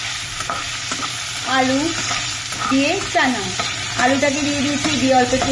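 Diced potatoes sizzling steadily as they fry in hot oil in a non-stick pan, stirred with a metal spatula that scrapes and clicks against the pan.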